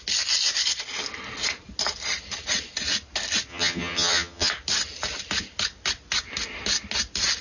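Brass wire brush scrubbing the steel head of a ball peen hammer in short, rapid strokes with brief pauses, breaking loose rust residue left after an Evapo-Rust soak.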